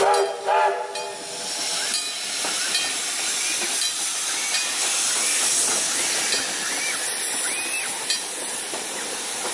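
Small steam locomotive passing close by: two short whistle toots about half a second and half a second in, then a steady loud hiss of escaping steam with a faint regular beat about once a second as it rolls slowly past.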